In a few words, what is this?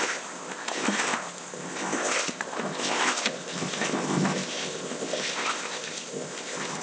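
water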